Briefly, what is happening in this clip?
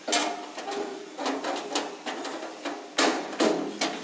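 A steel pry bar being forced and levered at the door edge of a Modul-Safe steel safety locker in a forced-entry attempt: a steady run of irregular metal clanks and scrapes. Three harder blows leave the steel box ringing.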